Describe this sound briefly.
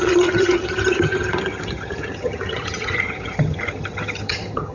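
Water poured from a pitcher into a plastic water bottle, the filling note rising in pitch as the bottle fills.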